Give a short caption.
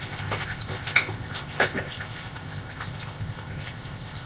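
Eggs frying in hot oil.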